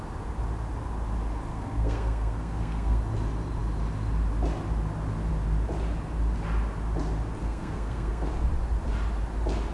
radevormwald, elberfelder straße: fußgängertunnel - the city, the country & me: pedestrian underpass
the city, the country & me: may 8, 2011